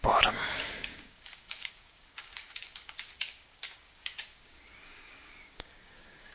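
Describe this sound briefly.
Typing on a computer keyboard: a run of light, separate keystrokes in short bursts.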